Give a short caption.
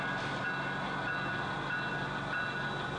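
HO scale model diesel locomotive's onboard sound system playing a steady diesel engine running sound through its small speaker as the model moves slowly.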